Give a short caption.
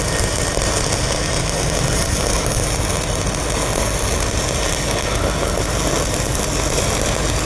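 Stick-welding arc burning steadily as the electrode runs a cap bead across the top of a steel pipe: an even hiss with scattered crackles.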